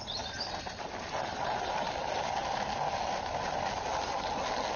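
Plastic wheels of a toy motorcycle rolling on a painted concrete ledge as a hand pushes it, a steady rough rolling noise that grows a little louder about one and a half seconds in.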